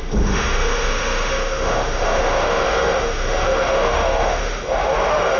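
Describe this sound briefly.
Sharp SV-2412 CNC vertical machining center running during a tool change.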